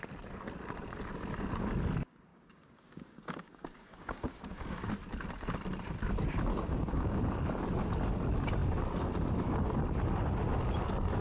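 Electric mountain bike clattering down a rocky singletrack: tyres crunching over stones, chain and frame knocking, over a steady low rumble. The noise drops out abruptly about two and a half seconds in, then builds back up and is loudest through the second half.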